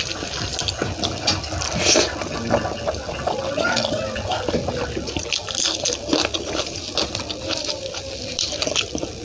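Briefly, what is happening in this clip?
Close-up wet eating sounds: chewing and lip smacking on mouthfuls of dal and rice eaten by hand, with many irregular sharp clicks and squishes.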